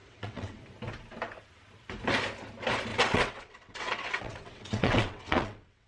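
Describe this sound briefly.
Kitchen items being handled and knocked about.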